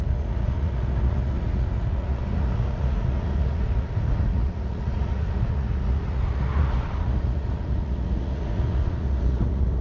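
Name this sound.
vehicle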